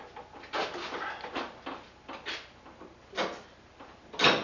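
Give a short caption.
A handful of sharp knocks and clunks inside a wooden streetcar, spread unevenly.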